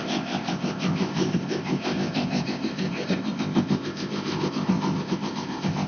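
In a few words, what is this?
steam locomotive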